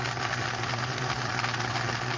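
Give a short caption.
Countertop blender motor running steadily at full speed, blending a milkshake of milk, ice cream and chocolate.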